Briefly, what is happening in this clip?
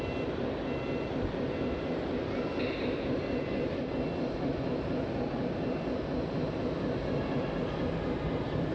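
Radio-controlled scale trucks' sound modules playing a running diesel truck engine.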